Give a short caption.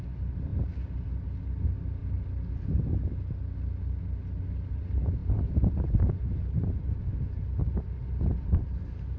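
A ship's engine running steadily with a low, even hum.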